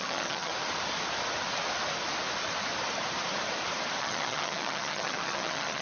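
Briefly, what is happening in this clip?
Steady rushing roar of a waterfall's falling water.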